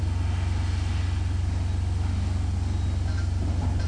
Poznan, Mateckiego, parking lot - construction
new apartments being built in the area. thump of the machines, generators, workers drilling and hammering. (roland r-07)
5 June 2019, 11:30